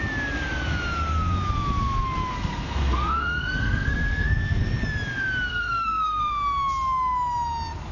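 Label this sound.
fire engine siren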